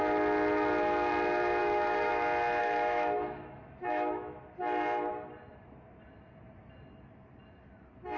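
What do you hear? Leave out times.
A diesel freight locomotive's multi-chime air horn sounds a series of blasts, some long and some short, getting louder as the engine nears.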